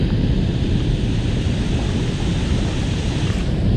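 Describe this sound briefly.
Heavy, steady rush of water pouring through a dam's spillway gates and churning past the rocks below, strongest at the low end.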